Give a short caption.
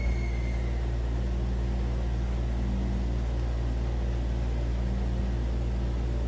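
Steady low electrical hum.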